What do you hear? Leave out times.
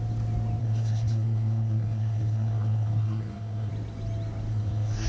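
Low steady rumble of an approaching commuter train.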